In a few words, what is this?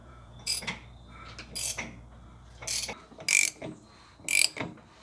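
ratchet wrench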